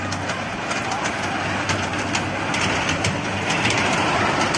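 Amusement-park kiddie toy train running on its small steel track: a steady low motor hum with a run of clicks and rattles from the wheels and cars, growing busier from about two seconds in.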